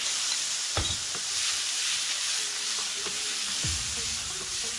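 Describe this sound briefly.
Marinated chicken strips sizzling in hot oil in a nonstick frying pan.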